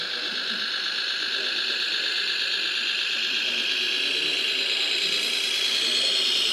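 Radio-controlled scale MAN truck driving on dirt, its electric drive motor and gearbox giving a steady high whine that grows louder as it comes closer.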